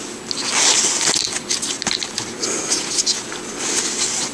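Light handling noise of a bowstring serving tool and its thread being worked through a loop by hand: soft rustling and scattered small clicks, with a sharper pair of clicks a little over a second in.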